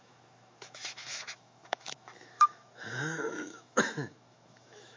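A few sharp clicks and knocks, the loudest about two and a half seconds in, then a short voice sound and a sudden throaty burst, like a cough, about four seconds in.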